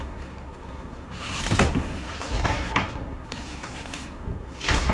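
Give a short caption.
Soft rustling and light knocks of things being handled, in a few short bursts with small clicks between them.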